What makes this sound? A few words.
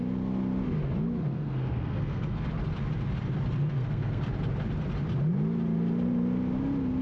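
truck engine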